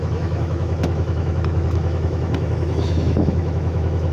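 Steady, even hum of an engine running aboard a small fishing boat, with a few faint clicks from the squid being handled.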